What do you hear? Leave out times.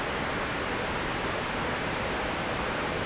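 Loud, steady rush of wind and propeller noise from a camera riding on an electric RC model warbird in flight, an E-Flite F4U Corsair 1.2 with a brushless motor, with a faint steady tone underneath.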